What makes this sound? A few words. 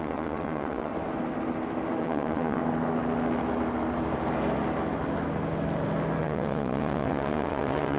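engine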